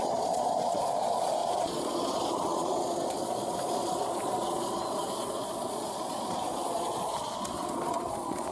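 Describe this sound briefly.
Gas-fired live-steam G-scale model Mallet locomotive (Regner RhB G 2/3+2/2) running under steam: a steady hiss of steam and exhaust, with the wheels running on the track.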